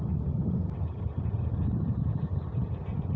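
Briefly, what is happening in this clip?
Wind rumbling and buffeting on the microphone of a camera riding on a moving bicycle.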